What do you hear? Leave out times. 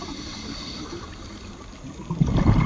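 Scuba diver breathing underwater through a regulator.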